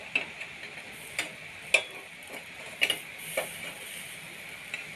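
A metal ladle knocking and clinking against the gas stove burner and the hot charcoal pieces as the embers are taken up, with about seven irregular sharp knocks over a steady hiss.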